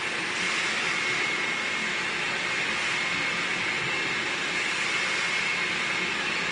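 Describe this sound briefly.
Thomas washing vacuum cleaner running steadily with a high whine, its floor nozzle wet-cleaning a tiled floor. Its noise is very loud.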